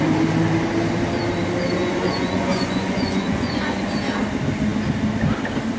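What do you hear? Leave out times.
Electric multiple unit pulling out of a station. Its traction motors give a steady whine that rises slightly in pitch as it accelerates, over the rumble of wheels on rail, and it fades slowly as the train draws away.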